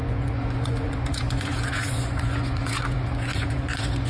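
Paper pages of a thin picture book being handled and turned: a few short, soft rustles and flicks, over a steady low hum.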